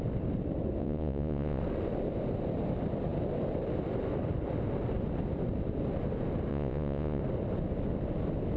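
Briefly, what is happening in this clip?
Wind rushing over a camera mounted on a hang glider's wing in flight, buffeting its microphone: a loud, steady low rumble.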